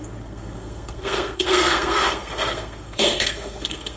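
A stainless steel bowl and a mixer-grinder jar handled on a tabletop: a scraping rub as something slides across the surface, then a sharp knock a little after three seconds in, as when the jar is set down. The grinder's motor is not running.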